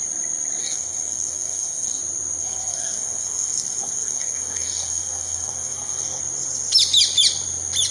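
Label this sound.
koel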